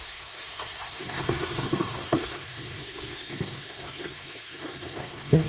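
Water running from a tap into a sink, starting suddenly and then running steadily; a short knock about five and a half seconds in.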